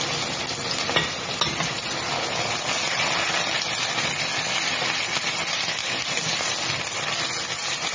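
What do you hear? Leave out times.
Raw chicken pieces sizzling and frying in a nonstick pan with diced potatoes and onions, stirred with a wooden spatula. The sizzle is a steady hiss.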